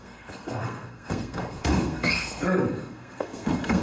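Boxing-glove punches landing in a gym hall: a sharp hit about two seconds in and another just before the end, with a voice between them.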